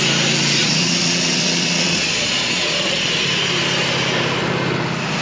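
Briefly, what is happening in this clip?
An engine running steadily at a constant speed.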